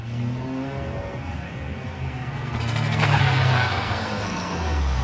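Racing car engines running hard on a circuit, rising and falling in pitch as the cars accelerate and ease off. The sound builds to its loudest about three to four seconds in as a car passes closest.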